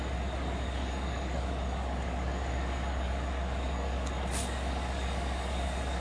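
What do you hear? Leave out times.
Long Island Rail Road diesel locomotive running with a steady, loud low drone.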